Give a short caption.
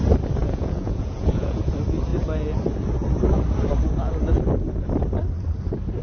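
Speedboat outboard motor running under tow load, with wind buffeting the microphone and the wake rushing.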